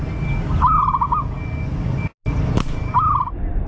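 A short warbling bird call, the same phrase repeated twice about two seconds apart, the kind of lure call used to draw birds to the hunter. A sharp snap comes a little under three seconds in: a rubber-band slingshot being shot.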